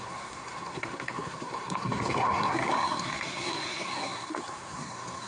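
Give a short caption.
Scuba diver breathing through a regulator underwater.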